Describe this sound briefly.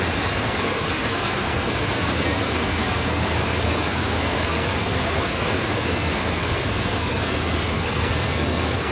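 D&S 5000 touchless car wash gantry spraying high-pressure water over a pickup, a steady hiss of spray.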